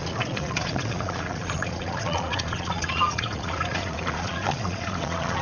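Pond overflow water trickling and pouring through a hydraulic ram pump rig, steady throughout, with a few scattered clicks.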